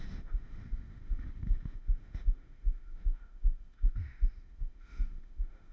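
Running footfalls jolting a body-worn action camera: dull low thumps about three a second, in a steady running rhythm.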